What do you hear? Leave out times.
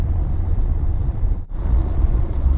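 Freightliner semi-truck's diesel engine running under way, a steady low drone with road noise, heard from inside the cab.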